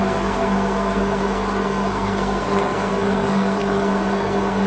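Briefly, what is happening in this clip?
Steady electrical hum of an ice roll machine's refrigeration unit running under its cold plate.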